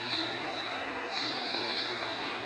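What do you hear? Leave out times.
Steady hum of a CAF Series 7500 electric commuter train standing at the platform.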